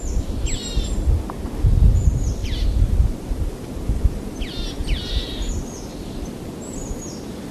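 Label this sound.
birds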